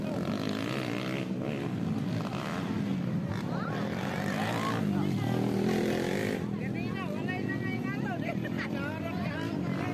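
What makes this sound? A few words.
motorcycle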